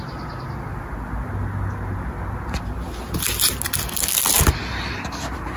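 Clear plastic photo-album sleeves crinkling and clicking as a page is handled, a burst of crackle about three seconds in that lasts about a second and a half, over a faint low hum.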